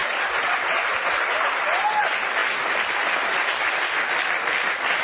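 Theatre audience applauding steadily, a sustained wash of clapping in approval of a joke.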